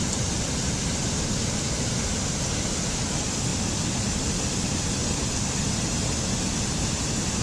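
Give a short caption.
Mountain stream rushing down small cascades over rocks: a steady, even rush of water with a deep low rumble and a bright hiss, unchanging throughout.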